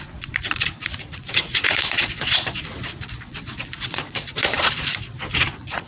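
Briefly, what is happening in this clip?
A square of origami paper being folded and creased by hand.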